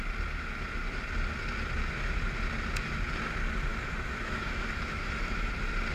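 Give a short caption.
BMW F650GS motorcycle running steadily at riding speed on a gravel road, with wind rushing over the microphone.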